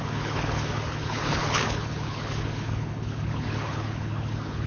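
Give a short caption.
Motorboat on the river.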